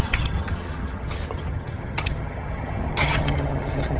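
Baseball trading cards being handled: scattered soft rustles and light ticks as the cards slide and tap against each other in the hands, a little louder about three seconds in.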